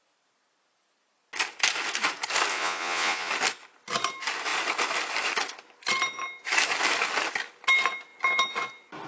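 Dry nurungji (scorched rice crisps) crackling and rustling in a series of bursts as pieces are handled and dropped into a porcelain bowl, the bowl ringing briefly as they land. Near the end, water pours steadily from a kettle onto them.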